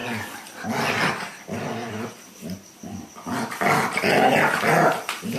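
Two German Shorthaired Pointers growling in a string of short bursts as they play-fight, the growls loudest and longest about three and a half to four and a half seconds in.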